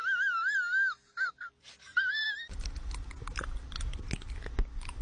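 A cat yowling in a long, warbling cry that wavers quickly up and down, followed by two short calls and a brief rising meow. About halfway through, a rumbling noise with scattered sharp clicks takes over.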